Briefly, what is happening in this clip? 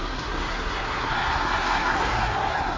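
Road traffic passing: cars going by one after another on a wet road, each a swish of tyres that swells and fades, over a steady low rumble.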